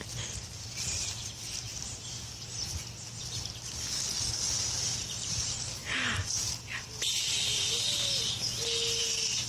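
Leaves rustling as baby raccoons grab and tug at a leafy twig, with small scrabbling and scraping sounds as they climb on the tree; a couple of short scrapes just after six seconds in and louder rustling from about seven seconds. A low hooting note repeats near the end.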